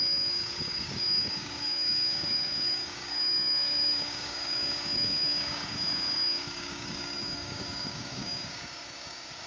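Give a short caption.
A Mikado Logo 600 electric radio-controlled helicopter in flight, with a steady high whine.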